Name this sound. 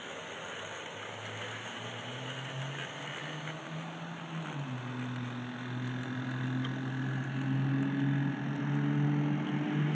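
model train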